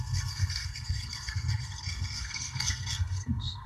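Wire whisk stirring liquid in an aluminium saucepan, a steady scraping swish against the pan, which breaks off briefly about three and a half seconds in and starts again.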